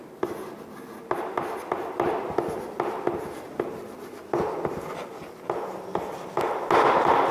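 Writing by hand: a run of irregular taps and short scratching strokes, about two a second, with a louder group near the end.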